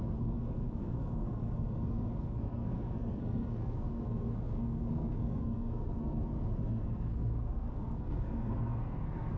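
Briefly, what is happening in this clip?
Car driving at freeway speed: a steady, low rumble of tyres on the road and engine drone, with no change in speed.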